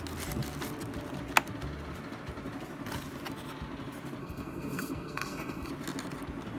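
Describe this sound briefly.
Plastic bags and a foil takeaway tray being handled close to the microphone, rustling and crinkling.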